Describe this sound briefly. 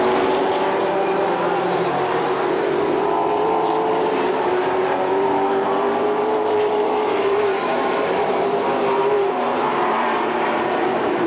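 A pack of late model stock cars racing around a short oval, their V8 engines running hard together. The engine notes stay loud and steady, wavering up and down as the cars lift and accelerate through the turns.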